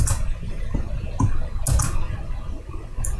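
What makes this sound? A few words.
computer mouse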